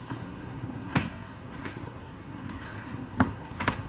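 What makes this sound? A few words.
spatula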